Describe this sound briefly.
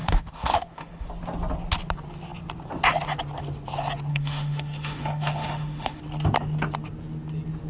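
Handling noise of an action camera being carried and clipped onto a mount: repeated sharp knocks, clicks and scrapes on the microphone over a steady low hum.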